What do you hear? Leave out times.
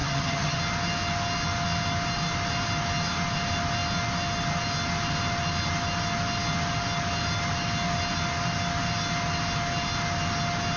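Bacci T4MO CNC wood machining centre running inside its closed enclosure: a steady high whine over an even rushing noise that holds constant throughout.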